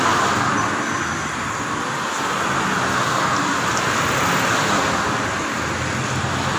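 Steady road traffic noise, with a car's engine growing louder near the end as it approaches.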